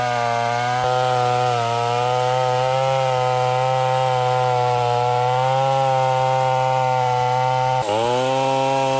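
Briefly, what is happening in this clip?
Stihl 070 two-stroke chainsaw ripping ulin (Borneo ironwood) lengthwise into boards, the engine held steady under load with its pitch wavering.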